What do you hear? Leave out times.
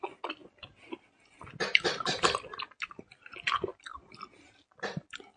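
Close-miked mouth sounds of a man eating rice and fatty pork by hand.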